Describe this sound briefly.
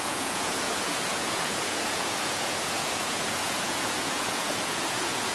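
Steady rushing of a waterfall.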